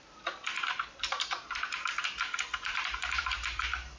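Typing on a computer keyboard: a quick, irregular run of key clicks that starts about half a second in.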